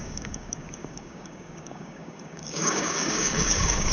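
Spinning reel being worked: faint, evenly spaced ticking, then about two and a half seconds in the crank is turned and the retrieve starts with a steady whirring rattle.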